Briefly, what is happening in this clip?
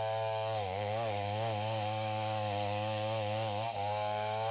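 Stihl 070 two-stroke chainsaw running loudly and without a break, its engine pitch dipping and rising over and over.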